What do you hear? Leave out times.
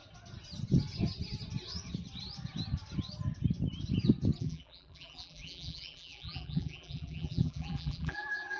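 Many small birds chirping continuously, a dense chatter of short, quick, downward-sliding calls.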